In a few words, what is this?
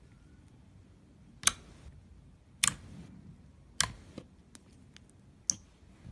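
slime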